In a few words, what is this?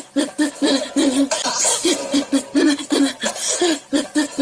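woman's voice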